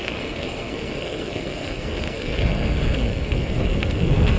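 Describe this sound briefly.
Wind rushing over a mountain bike camera's microphone, mixed with the rumble and rattle of the bike rolling over a dirt singletrack.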